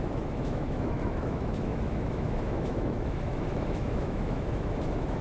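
Royal Enfield Hunter 350's single-cylinder engine running at a steady highway cruise, under heavy wind rush on the microphone.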